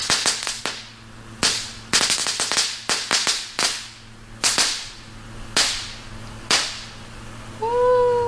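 Crackling ground firework going off in sharp, irregular pops and cracks, some single and some in quick clusters of several.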